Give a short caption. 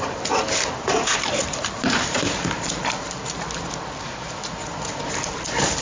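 German shepherd's claws clicking and scuffing on brick paving in quick, irregular steps as it paws and pounces after an apple.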